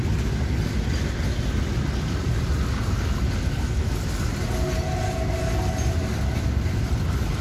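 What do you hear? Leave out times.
Long freight train of covered goods wagons rolling past close by: a steady rumble and clatter of wagon wheels on the rails.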